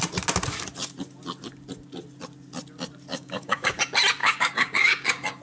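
Piglet grunting and squealing, its hooves tapping and scraping on a plastic storage bin. A run of short, rapid squeals comes over the last couple of seconds.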